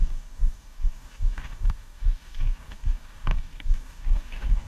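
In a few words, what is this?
mountain bike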